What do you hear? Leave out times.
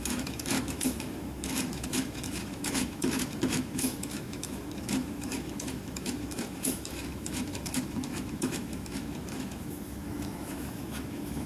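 A hand-built LEGO Technic sequential 3+R gearbox being worked by hand: the plastic gears and axles whir steadily as they are turned, with many sharp plastic clicks from the shift mechanism and its rotary catch.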